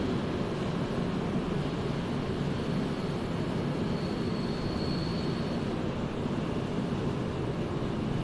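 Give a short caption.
Passenger train rolling across a steel truss railway viaduct: a steady rumble of wheels on rail, with thin high-pitched wheel squeals coming and going through the crossing.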